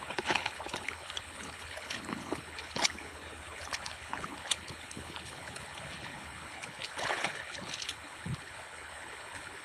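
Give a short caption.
Shallow stream water running steadily over rocks.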